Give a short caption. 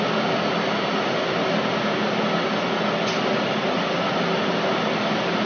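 Steady hum and hiss inside a subway car, from its ventilation running.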